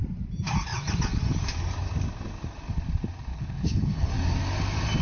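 An Isuzu truck's diesel engine running with a steady low rumble. About a second in, a steady hiss joins above it.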